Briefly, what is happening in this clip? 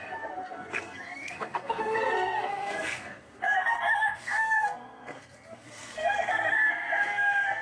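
Several gamefowl roosters crowing, the crows overlapping one another, with short rising calls between.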